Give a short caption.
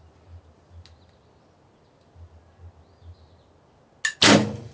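Recurve bow shot: after a long quiet hold at full draw.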